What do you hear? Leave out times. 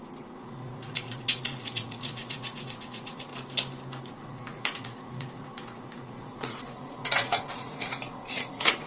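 Small metal parts and hand tools clicking and clinking against a motorcycle frame and its fittings as they are handled and fitted.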